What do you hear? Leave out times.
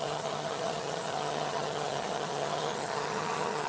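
Airliner engines at takeoff power heard from inside the cabin over the wing during the takeoff run and climb-out: a steady drone with several held tones.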